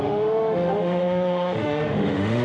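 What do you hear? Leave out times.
Engines of stock front-wheel-drive derby cars revving up and down as they race round a dirt track. Their pitch rises and falls repeatedly as the cars speed up and lift off through the turns.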